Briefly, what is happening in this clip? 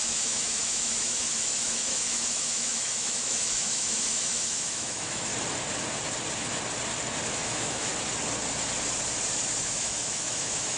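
Corn sheller running steadily as ear corn is shelled, a continuous high hiss over a steady low hum.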